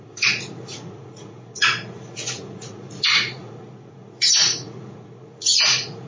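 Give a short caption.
African grey parrot giving short, sharp, unpitched squawks.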